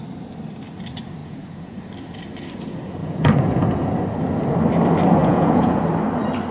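Kitchen knife peeling a June plum, with faint scrapes and small clicks. A sharp click comes about three and a half seconds in, then a rushing noise swells for about three seconds and fades.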